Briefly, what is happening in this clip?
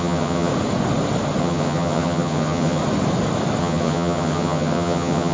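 Steady rush of a wide, low waterfall pouring into a churning white-water pool, an even noise with no let-up.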